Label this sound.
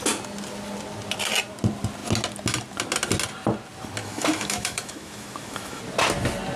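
electronics chassis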